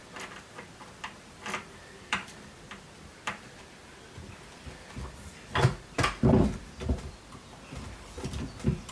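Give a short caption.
Scattered small clicks and knocks of a new chainsaw being handled and turned over on a wooden workbench.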